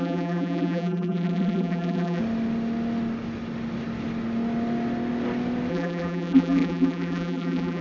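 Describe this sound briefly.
Nissan 370Z's 3.7-litre V6 exhaust under hard acceleration.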